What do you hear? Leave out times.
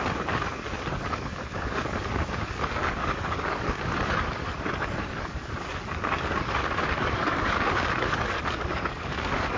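Steady wind rush on the microphone mixed with engine and tyre noise from riding a vehicle along a paved road, with a faint steady whine underneath.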